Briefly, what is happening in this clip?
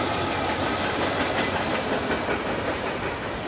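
Union Pacific diesel freight locomotive's air horn.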